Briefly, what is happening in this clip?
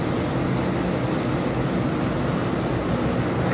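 Steady rushing noise with a low hum underneath, even throughout, with no distinct knocks or clinks.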